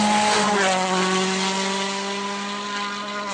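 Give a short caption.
Citroën DS3 WRC rally car with a 1.6-litre turbocharged four-cylinder engine approaching at full throttle and passing close by. The engine note is loudest as it goes past, drops in pitch, and carries on as a steady lower drone while the car pulls away.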